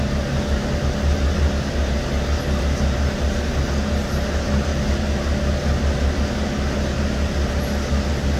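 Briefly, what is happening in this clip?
A steady low mechanical hum with a faint constant whine over it, unchanging throughout.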